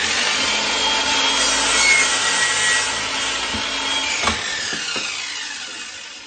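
Vonhaus 20V Max cordless mitre saw starting up and cutting through a wooden board. The motor then spins down, its whine falling in pitch and fading out near the end.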